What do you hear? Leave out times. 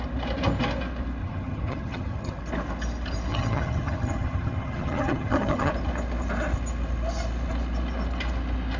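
Caterpillar 312 hydraulic excavator's diesel engine running steadily while it loads earth into a dump truck.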